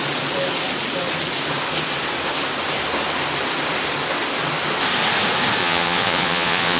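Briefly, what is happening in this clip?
Torrential rain pouring down in a steady hiss, beating on roofs, balcony tiles and trees.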